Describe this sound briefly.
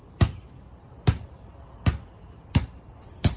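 A basketball dribbled on a concrete driveway.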